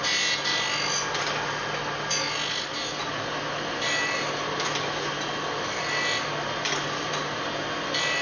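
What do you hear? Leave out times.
Surface grinder running with a steady motor and wheel hum.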